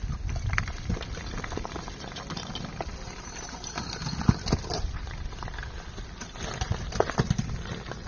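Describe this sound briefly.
The front of an advancing block ('a'a) lava flow, its cooling blocks cracking, clinking and tumbling as they break away. The cracks come scattered and irregular over a low steady noise, with a few sharper ones now and then.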